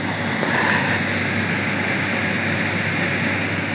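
Steady, even background hiss with no speech, like room noise from a fan or air conditioner picked up by the microphone.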